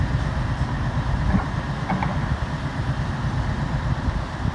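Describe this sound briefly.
Lorry-mounted crane at work: the truck's diesel engine running steadily to drive the crane's hydraulics while it slowly lowers a suspended stone load. A steady whine sits over the low engine rumble, with a few faint knocks.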